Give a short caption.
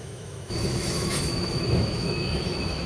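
Siemens ULF low-floor tram running along the track, a continuous rumble of wheels and running gear heard on board.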